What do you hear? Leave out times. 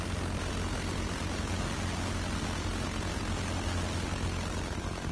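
Internal combustion engine running steadily, a low hum under a constant rushing hiss of air.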